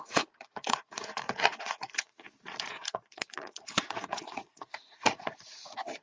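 A cardboard trading-card hobby box being handled and opened by hand, with its pack slid out. The sound is a dense, irregular run of quick taps, clicks and scrapes of card against card.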